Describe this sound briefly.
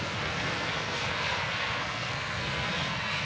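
Airbus A330-200 jet engines spooling up.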